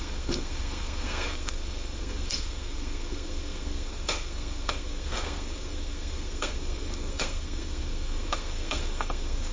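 Small LEGO plastic pieces clicking as they are handled and pressed together, a dozen or so light, sharp clicks at uneven intervals, the loudest about two seconds in. A faint low hum runs underneath.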